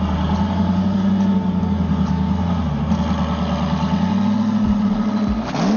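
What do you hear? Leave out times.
Car engine running steadily at a constant pitch.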